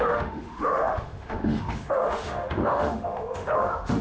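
Kennelled teenage puppies barking repeatedly, a bark roughly every second or less.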